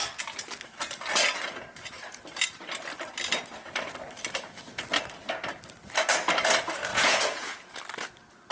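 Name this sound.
metal parts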